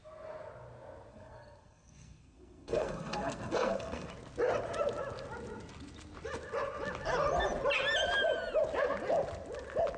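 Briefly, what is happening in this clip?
Many dogs in shelter pens barking, yelping and howling together.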